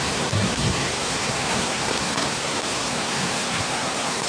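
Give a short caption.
Steady rain hiss.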